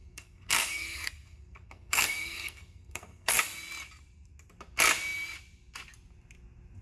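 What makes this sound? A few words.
impact wrench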